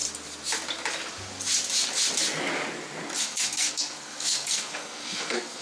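Haircutting scissors snipping and a comb working through damp hair: an uneven run of short sharp clicks and brief hissy strokes, coming in two clusters.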